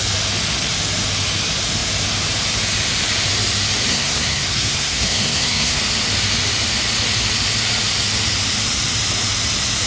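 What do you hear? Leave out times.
Water spraying onto potted water spinach seedlings.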